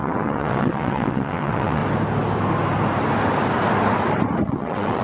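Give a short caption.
Steady roar of a jet airliner on final approach, mixed with road traffic.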